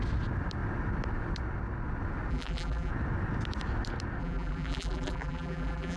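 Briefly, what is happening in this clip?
Steady road and engine noise heard inside the cabin of a car driving at highway speed.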